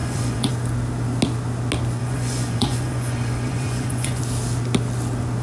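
Light, sharp taps of a stylus on a tablet's glass screen, six irregular ticks about half a second to two seconds apart, over a low steady hum.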